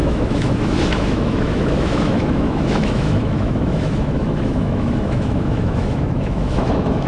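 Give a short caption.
Jet ski engine running steadily at speed over open water, with wind buffeting the microphone and the splash of waves.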